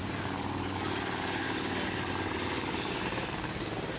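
A motor vehicle's engine running close by, a steady low throb that grows a little louder over the first second and then holds.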